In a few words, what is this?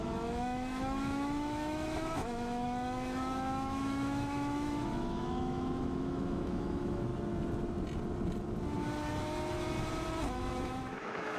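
car engine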